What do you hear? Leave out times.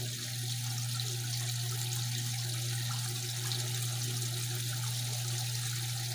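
Frigidaire 1-18 washer running with the lint filter out, its recirculation pump jetting water back into the tub: steady splashing and pouring water over a steady low hum.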